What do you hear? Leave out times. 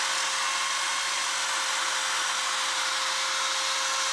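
Corded electric drill running steadily at one speed, with a constant whine. An abrasive pad on a mandrel scrubs the rough coating off a motorcycle wheel spoke.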